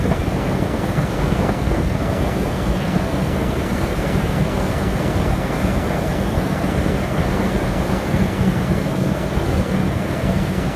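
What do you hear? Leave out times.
Boat engine droning steadily at a constant low pitch, with water rushing past the hull and wind buffeting the microphone.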